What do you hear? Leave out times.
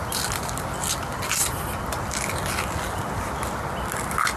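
A banana being peeled by hand: a few short tearing and snapping clicks from the skin.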